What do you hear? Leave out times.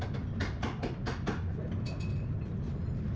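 Metal clicks and clanks as a car's front brake caliper is worked off the brake rotor.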